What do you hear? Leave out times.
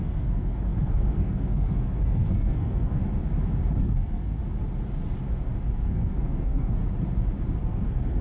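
A car being driven: steady low rumble of road and engine noise.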